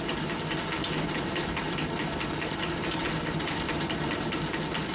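80-year-old Wade 8A manual lathe running with its spindle turning but no cut being taken: a steady low hum with a regular ticking at about four a second from the drive.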